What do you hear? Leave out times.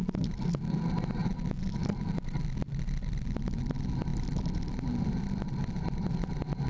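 Mountain bike rolling down a dirt singletrack, picked up by a camera mounted low on the fork: a steady low rumble from the tyre and frame, with frequent clicks and rattles as the wheel goes over roots and stones.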